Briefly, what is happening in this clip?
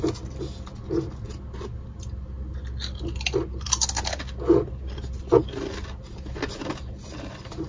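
Crunchy purple sweet potato chips handled and eaten from a cardboard tube: the foil seal peeled back, chips rustling in the can and crunched while chewing.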